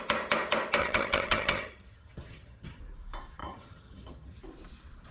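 Small ball-pein hammer tapping quickly and evenly on the steel axle end of a miniature locomotive wheelset, about four or five ringing blows a second, stopping about one and a half seconds in. After that come quieter scattered metal clinks and knocks as the wheelset is handled in a hydraulic press.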